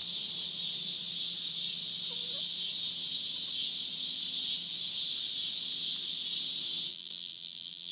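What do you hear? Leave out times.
Cicadas singing in a steady, unbroken high-pitched chorus, with a few soft chicken clucks now and then.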